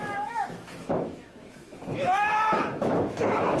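Short shouted voice calls in a wrestling hall, then one sharp, loud impact near the end: a strike landing between wrestlers in the ring.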